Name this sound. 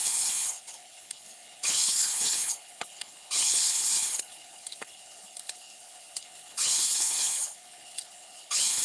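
miter saw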